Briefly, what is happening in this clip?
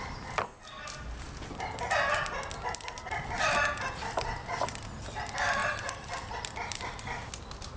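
Chickens clucking and a rooster crowing in several phrases, mixed with sharp knocks and clicks from a knife and raw meat being handled on a wooden board.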